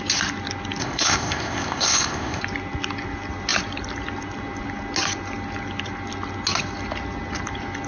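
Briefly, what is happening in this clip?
Raw pork pieces being worked in a liquid marinade in a metal bowl: irregular wet squelches and splashes.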